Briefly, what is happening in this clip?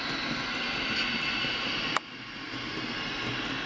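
Athearn N scale Santa Fe FP45 and F45 locomotives' Tsunami sound decoders playing diesel engine sound, mixed with the running noise of the model trains on the track.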